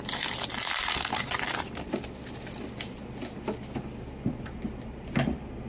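Foil wrapper of a Pokémon card booster pack being torn open and crinkled for about two seconds. Then it goes much quieter, with only a few faint taps.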